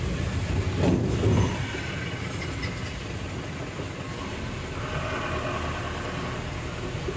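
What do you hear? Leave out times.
Steady engine and tyre noise of a vehicle driving on a wet highway, heard from inside the cabin.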